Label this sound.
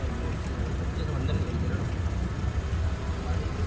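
car engine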